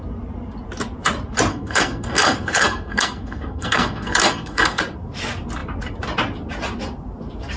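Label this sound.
clicks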